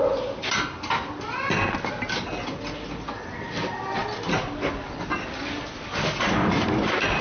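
Steel rebar clinking and knocking as a column cage is handled and its bars tied with wire, in a run of sharp metallic clicks, loudest about half a second in, one and a half seconds in and near the end. Short animal calls sound in the background.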